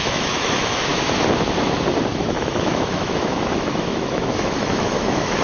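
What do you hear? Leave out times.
Wind buffeting the microphone over small waves washing onto a sandy shore, a steady rushing noise.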